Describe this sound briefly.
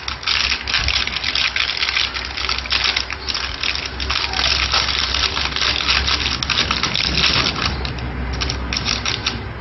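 Plastic piping bag crinkling as it is squeezed.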